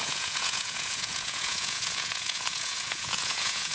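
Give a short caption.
Beef sizzling as it sears in a hot cast iron skillet over an open wood fire: a steady frying hiss with occasional sharp pops.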